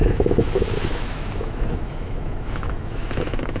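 Rustling and rubbing handling noise from a handheld phone camera being moved about inside a car cabin, densest in the first second, then a quiet steady hiss with a few faint ticks.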